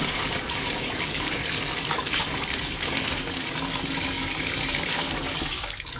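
Water pouring from a Moen tub spout and splashing into the bathtub, a steady rushing hiss, as the tub and shower faucet is run on its newly fitted 1225B cartridge. The level drops off near the end.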